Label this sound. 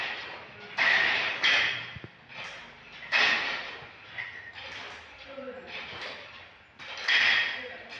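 weight stack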